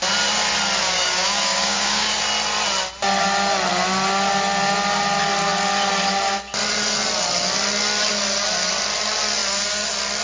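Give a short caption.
Petrol chainsaws, an Echo among them, cutting into wood for carving. The engine note sags and picks up again as the bar bites in and comes free. The sound comes in several short stretches with three brief breaks between them.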